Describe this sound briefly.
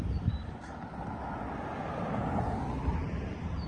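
City street ambience: a steady traffic rumble.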